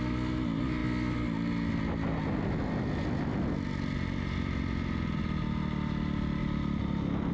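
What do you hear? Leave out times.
Honda CRF250R's single-cylinder four-stroke engine running under way, its revs rising and falling as the rider rolls on and off the throttle and shifts.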